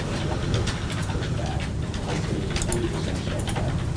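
Low steady room hum with scattered faint clicks, typical of a computer mouse and keyboard being worked at a trading desk.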